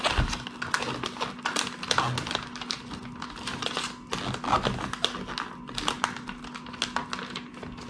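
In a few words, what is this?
wrapping paper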